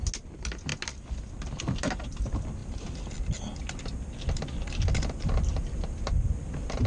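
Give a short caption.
Scattered light clicks, taps and rustles of someone handling small items in the cockpit.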